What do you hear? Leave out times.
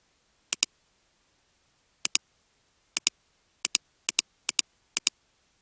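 Computer mouse and keyboard clicks: about thirty short, sharp clicks, singly and in quick pairs at irregular intervals, with near silence between them.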